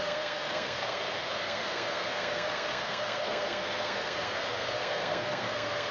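Three-rail O-gauge model freight cars rolling past close by: a steady noise of metal wheels running on the track, with a steady hum through it.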